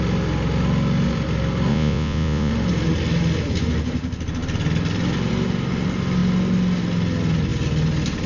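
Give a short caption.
Petrol walk-behind rotary lawn mower running as it cuts slightly overgrown grass, its engine note wavering up and down with the load.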